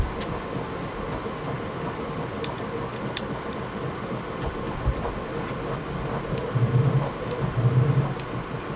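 Hex key working small screws out of the extruder's fan mounting on a Prusa i3 MK3S clone 3D printer: a few faint, light clicks over a steady hum. A couple of soft low thumps, and a louder low rumble around six and a half to eight seconds in.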